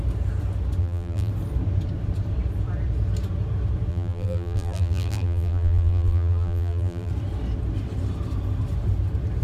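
Steady low rumble of an Amtrak passenger car riding the rails at speed, heard from inside the coach. A few sharp clicks fall around the middle.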